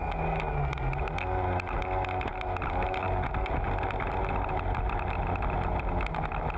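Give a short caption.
Sea-Doo personal watercraft running at speed, its engine mixed with the rush of spray off the hull.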